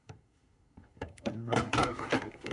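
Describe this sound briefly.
Handling of a sealed lead-acid UPS battery cartridge and the plastic UPS case: scattered light clicks and rustles.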